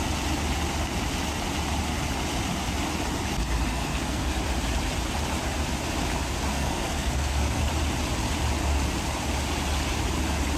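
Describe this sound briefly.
Fountain jets splashing steadily into a stone basin: a constant rush of falling water, with a low rumble underneath.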